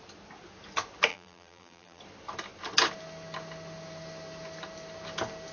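Sharp clicks and taps of a varied tit hopping on the wooden perches and the clear plastic response-key panel of a handmade bird feeder. About two and a half seconds in, a loud click starts a steady hum with a higher tone over it from the Arduino-controlled feeder apparatus, and it runs on for about four seconds.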